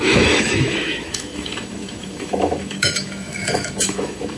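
Metal fork scraping and clinking against a dinner plate while eating, with a few sharp clicks about a second and a half, three and four seconds in.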